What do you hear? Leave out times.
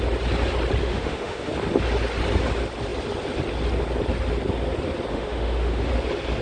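Wind gusting against the microphone on a ferry deck, over the steady hum of the ferry's engines and the rush of water along the hull.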